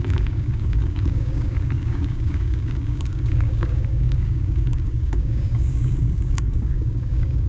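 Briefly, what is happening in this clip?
Steady low rumble of a mountain bike being ridden along a dirt singletrack, the tyre and wind noise of the ride at the camera, with scattered light clicks and rattles.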